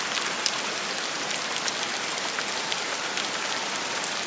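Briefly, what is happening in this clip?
Steady rain falling on forest leaves, an even hiss with many close individual drops ticking sharply.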